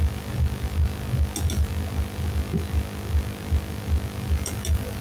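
Computer mouse clicks: a single click at the start, then two quick double clicks about a second and a half and nearly five seconds in, as tags are removed one by one. Underneath runs a low, uneven throbbing thump, two or three a second, with a faint steady electrical hum.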